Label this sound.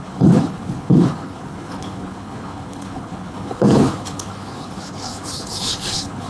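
knocks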